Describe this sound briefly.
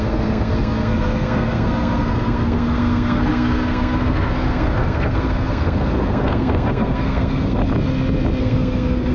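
A car being driven, with a steady mix of engine hum, tyre and road noise, and wind.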